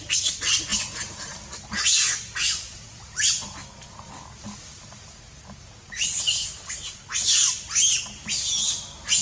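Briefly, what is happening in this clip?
Baby macaque screaming in distress under attack from an adult monkey: rapid, high-pitched cries in two bouts.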